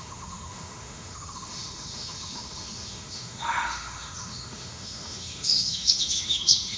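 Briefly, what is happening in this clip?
Black bulbuls calling.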